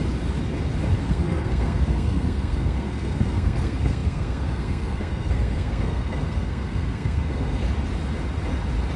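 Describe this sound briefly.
Freight wagons of a steel train rolling past: a steady rumble of steel wheels on the rails.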